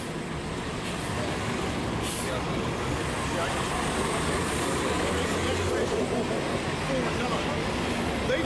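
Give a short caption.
City transit buses running at the curb, with a low engine hum and several short, sharp hisses of air brakes releasing.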